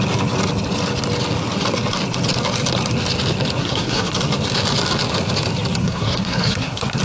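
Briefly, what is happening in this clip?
Whitetail deer eating from a tray feeder: an irregular run of small crunches, clicks and patters as they chew and nose through the feed in the pan.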